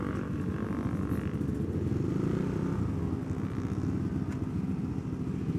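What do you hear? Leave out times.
Motorcycle engine running steadily at low revs as the bike rolls slowly and idles at the roadside.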